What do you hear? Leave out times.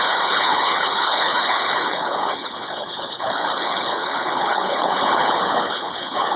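Garden hose running, its stream splashing into a tub of water, the splash briefly breaking off now and then as a dog bites at the water.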